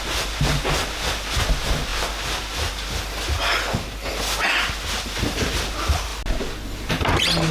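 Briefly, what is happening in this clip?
Kitchen clatter: scattered knocks and clinks, with brief faint voices.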